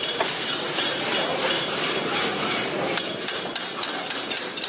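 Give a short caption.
Farrier's driving hammer tapping Liberty Cu 6 Combo Slim horseshoe nails through the shoe into a horse's hoof: runs of quick, sharp metallic taps as each nail is driven home.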